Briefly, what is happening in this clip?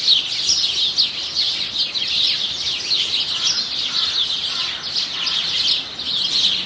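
A chorus of small songbirds chirping, many quick high chirps overlapping one another without a break.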